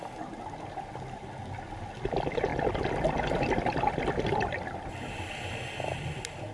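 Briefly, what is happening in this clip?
Scuba regulator breathing heard underwater: a few breath cycles, with short hissing inhalations and longer stretches of rushing, bubbling exhaust bubbles.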